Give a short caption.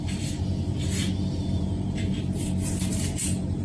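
Kitchen knife slicing a red onion on a wooden cutting board: a handful of faint, crisp cuts.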